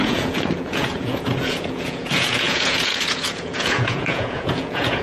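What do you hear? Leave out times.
A cardboard shipping box being unpacked by hand: tape slit with a blade.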